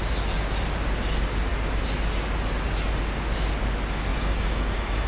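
Steady background noise: a constant high-pitched hiss with a low hum underneath, unchanging throughout.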